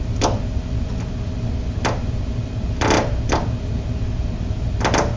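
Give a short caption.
Male American goldfinch pecking and striking at a window pane.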